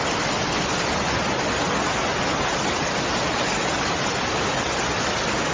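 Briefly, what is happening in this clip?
Steady heavy rain: a loud, even hiss that never changes.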